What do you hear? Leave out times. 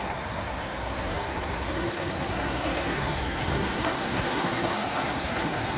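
A 2006 Chrysler 300's 3.5-litre V6 idling steadily, heard close up with the hood open.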